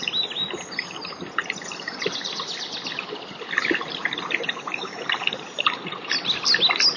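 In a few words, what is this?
birds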